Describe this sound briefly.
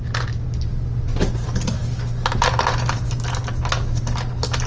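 Scattered light clicks and taps at irregular intervals.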